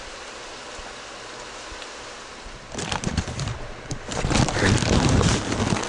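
Onions and garlic sizzling softly in hot butter and oil in a cast-iron Dutch oven. About three seconds in, about a cup of dry rice is poured in, and the pot turns to a louder sizzle full of quick pattering and crackling.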